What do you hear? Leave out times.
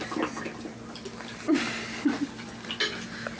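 A baby making a few short grunts and mouth sounds while being spoon-fed, with a light click and a rustle, over a steady low hum.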